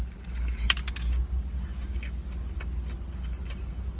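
A person biting into and chewing a fried chicken sandwich with romaine lettuce: a few short, soft crunches, the clearest about a second in, over a steady low hum.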